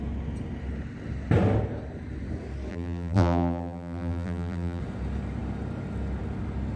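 Diesel engines of asphalt paving machinery running steadily, with two loud bangs about two seconds apart.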